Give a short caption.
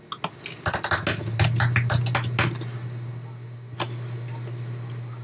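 Typing on a computer keyboard.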